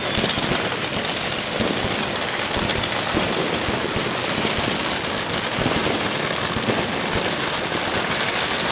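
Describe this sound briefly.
Dense, unbroken crackle and popping of many firecrackers and fireworks going off at once, with a few high whistles falling in pitch.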